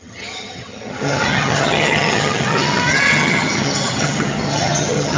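Futsal ball being kicked and bouncing on a hard court, many short knocks over the noise of players and onlookers in a large covered hall. It opens with a moment of silence at an edit, then fades in during the first second.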